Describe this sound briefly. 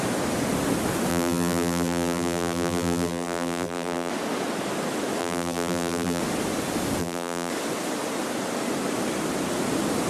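Strong gusty wind blowing across the microphone, a steady rush of noise.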